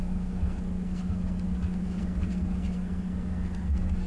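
Stylus tapping and sliding on a tablet screen as words are handwritten, over a steady low hum. A sharper knock sounds near the end.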